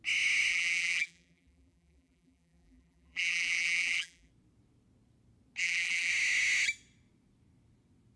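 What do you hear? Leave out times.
Owl calling.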